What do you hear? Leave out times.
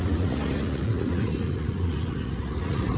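Double-stack intermodal container freight train rolling past close by: a loud, steady rumble and clatter of the cars' wheels on the rail.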